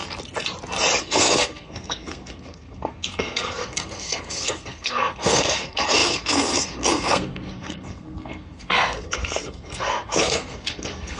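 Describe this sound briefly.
Close-miked slurping and chewing of handmade wide noodles in a spicy broth, in irregular loud bursts.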